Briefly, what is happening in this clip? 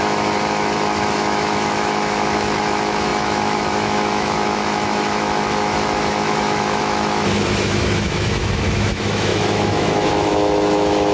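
Boat engine running at a steady speed.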